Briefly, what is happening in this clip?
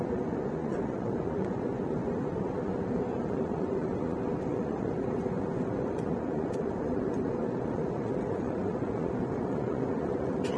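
Steady roar of an airliner's engines and rushing airflow heard inside the passenger cabin in flight, even and unchanging throughout.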